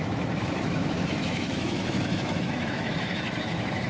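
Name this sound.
train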